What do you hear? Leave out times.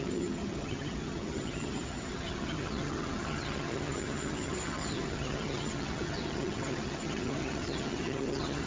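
Birds chirping outdoors.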